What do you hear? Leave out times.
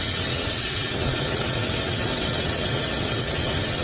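Glassworking bench torch flame hissing steadily.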